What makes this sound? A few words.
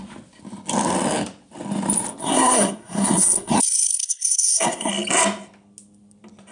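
hand saw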